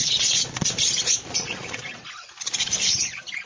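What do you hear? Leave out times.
A flock of budgerigars chattering and chirping, in loud bursts with short lulls between them.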